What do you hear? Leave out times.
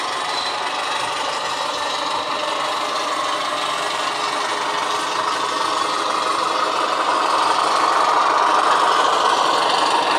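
Class 20 diesel locomotive sound played through a model locomotive's DCC sound decoder speaker: the recorded English Electric engine running under way, with the model's wheels and mechanism on the track.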